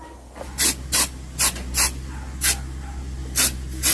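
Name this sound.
rubbing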